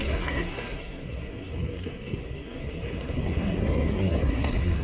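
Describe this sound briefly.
Mountain bike riding down rocky dirt singletrack, heard from a camera on the bike: wind buffeting the microphone and tyres rumbling and rattling over dirt and stones, louder and quieter with speed.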